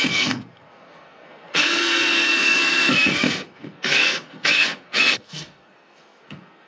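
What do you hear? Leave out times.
Power drill run in repeated bursts.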